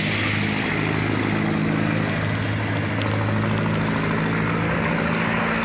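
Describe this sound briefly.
Steady wind and road noise from riding a bicycle along the road, with the low, even hum of motor-vehicle engines in the traffic alongside.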